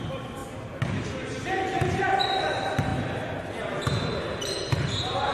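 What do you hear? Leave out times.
A basketball bouncing a few times on a hardwood gym floor as players dribble up the court, with players' voices and other court sounds ringing in a large hall.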